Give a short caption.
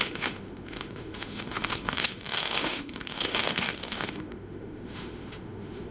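Foil trading-card packs crinkling and tearing as they are opened, in irregular bursts throughout, over a faint steady low hum.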